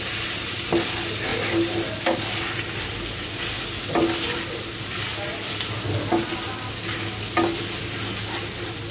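Spiced slices of beef sizzling in a nonstick frying pan while a wooden spatula stirs them, with a sharp scrape or tap of the spatula against the pan every second or two.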